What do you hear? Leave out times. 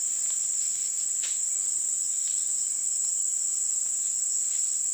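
Steady high-pitched drone of insects calling, unbroken throughout.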